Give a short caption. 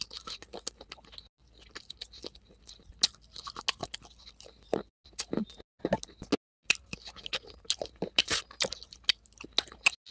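Close-miked crunching and chewing of baked clay pieces coated in wet clay paste: many sharp crunches in quick runs, with short gaps between bites.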